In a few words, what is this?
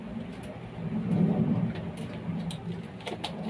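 rumble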